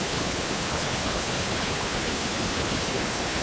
Soundscapes > Nature
Ambient. Autumn forest. Park. Growing wind. Bird.
birds, field-recording, forest, nature, wind